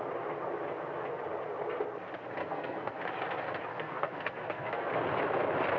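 Passenger train running at speed: a steady rumble with the clatter of wheels on the rails, growing louder about four and a half seconds in.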